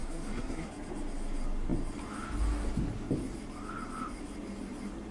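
Marker pen writing on a whiteboard: a run of short, faint scratchy strokes as words are written.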